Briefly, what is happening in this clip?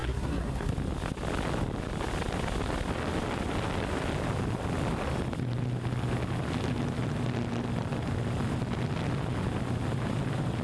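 Multirotor drone's electric motors and propellers humming in flight, heard close on the onboard camera with heavy wind and propeller-wash noise over the microphone. The hum shifts in pitch a few times as the throttle changes.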